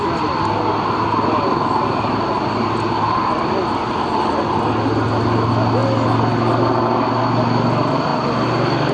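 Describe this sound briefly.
Westland Wildcat helicopter flying a display, its rotors and twin turboshaft engines giving a steady, continuous noise with a thin high whine above it.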